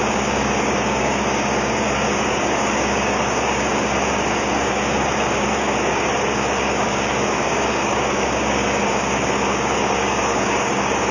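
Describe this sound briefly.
Steady drone of a light airplane's piston engine and propeller heard inside the cockpit, with a low hum under a constant rush of air noise.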